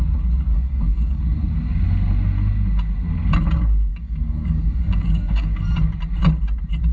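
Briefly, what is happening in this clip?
Toyota rock crawler's engine running low and steady as the buggy drives over rock and dirt, heard from a camera mounted on the outside of the frame, with frequent knocks and rattles from the chassis as it goes.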